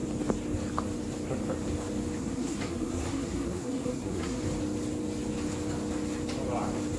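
A steady low hum holding a few fixed pitches, with a faint high whine, a few faint clicks and a brief faint voice about six and a half seconds in.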